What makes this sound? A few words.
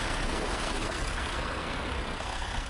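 tractor engine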